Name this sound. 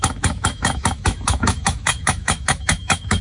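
clicking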